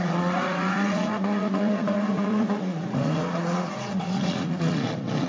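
Several race cars' engines revving hard on a dirt figure-8 track. Their pitches overlap and rise and fall as the cars accelerate and slow.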